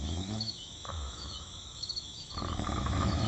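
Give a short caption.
Farmyard ambience.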